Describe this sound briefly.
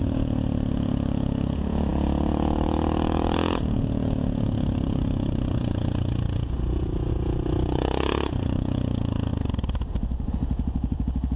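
Kawasaki KLR650's single-cylinder four-stroke engine running under way, its pitch climbing and dropping several times as the rider revs it up and eases off through the gears.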